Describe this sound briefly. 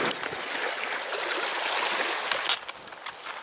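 Water rushing and lapping around an inflatable kayak at a gravel shore.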